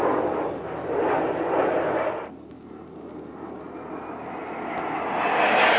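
Jet noise from a formation of A-4 Skyhawks passing overhead, cut off abruptly about two and a half seconds in. Jet noise then builds steadily louder from another formation approaching, with a faint rising whine.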